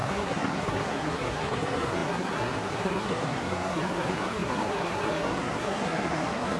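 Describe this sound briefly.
A mountain river rushing steadily.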